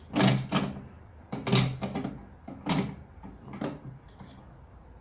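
Red aluminium flip stop of an INCRA 1000SE miter-gauge fence being slid along the fence and set against its rule: four short sliding, knocking sounds about a second apart, fading out over the last two seconds.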